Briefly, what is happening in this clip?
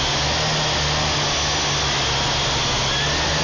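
Small quadcopter drone's motors and propellers running close to its onboard camera microphone: a loud, steady whirring with a high whine that wavers up and down in pitch as the drone is buffeted by high wind.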